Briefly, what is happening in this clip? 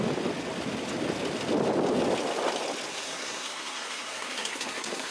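Engines of vintage farm tractors, red Allis-Chalmers and gray Ford N-series among them, running as they drive slowly past one after another.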